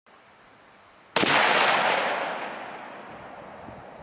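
A single .223 Remington rifle shot from a Ruger Mini-14, about one and a half seconds in, followed by a long rolling echo that fades over about three seconds.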